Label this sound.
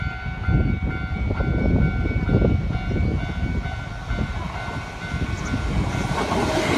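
train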